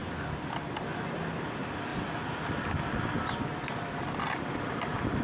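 A few sharp plastic clicks and rustles as a LiPo battery pack and its wiring are handled and seated in an RC racing boat's hull, over a steady background rumble and hiss.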